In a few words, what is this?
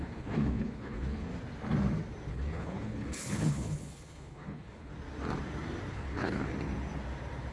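truck engine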